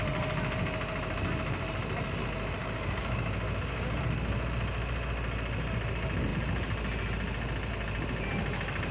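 Vehicle engines running steadily with slow-moving traffic noise.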